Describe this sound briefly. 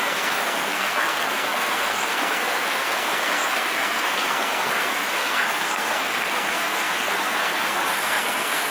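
Shallow stream running over rocks and stones.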